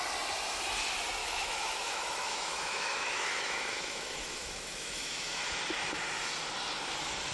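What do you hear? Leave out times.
Turbine-powered radio-controlled Kaman K-MAX model helicopter in flight.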